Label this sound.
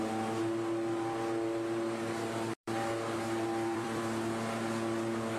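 factory machinery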